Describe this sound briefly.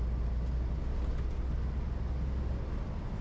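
Inside a MAN truck's cab while driving: a steady low drone of diesel engine and tyre noise. A few faint clicks and rattles sound through it.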